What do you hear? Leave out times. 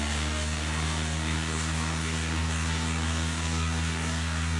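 Piper Pacer's piston engine and propeller idling steadily.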